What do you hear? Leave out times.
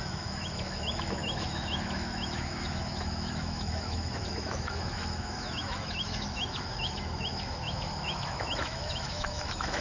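Steady high-pitched drone of insects.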